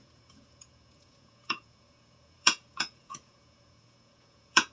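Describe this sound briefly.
A knife blade tapping and clicking against the bottom of a glass baking dish as a piece of meatloaf is cut out: about a dozen sharp, irregular clicks.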